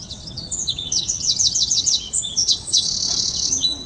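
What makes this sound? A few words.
wren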